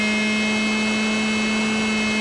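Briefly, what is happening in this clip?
Electric motor and propeller of a ParkZone Stryker flying wing, heard from a camera mounted on the plane: a steady high whine in flight.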